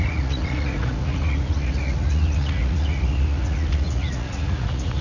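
Small birds chirping, with many short whistled calls scattered throughout, over a low steady background rumble.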